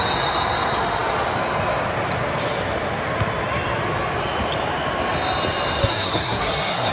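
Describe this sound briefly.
Basketball being dribbled on a hardwood gym floor during a game, the bounces sounding over a steady, echoing din of voices in the hall.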